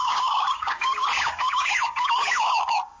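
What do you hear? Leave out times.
A chorus of green pigeons (punai) calling: loud, overlapping whistled notes that glide and waver, as played for luring the birds.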